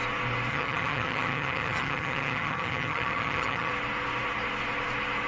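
Steady hum and hiss at the stove as a pan of water heats on the hob, just starting to boil. A low hum in it drops away about halfway through.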